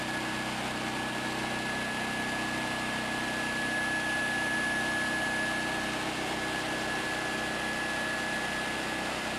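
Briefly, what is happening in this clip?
13 HP single-cylinder gasoline engine of a swing saw running steadily at a constant speed, with a thin high whine over it that drops out briefly a few times.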